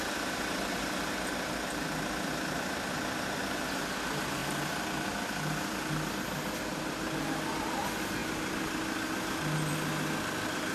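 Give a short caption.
A vehicle engine idling steadily: an even, unchanging hum with no revving.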